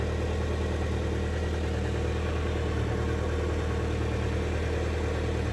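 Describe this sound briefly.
Land Rover Freelander's 1.8 K-series four-cylinder petrol engine idling steadily. It has a lumpy idle, which the technician suspects comes from a faulty camshaft position sensor (fault code P0340).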